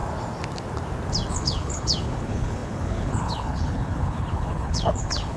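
Small songbirds giving quick, high, downward-sliding chirps in a few short clusters, over a steady low background rumble.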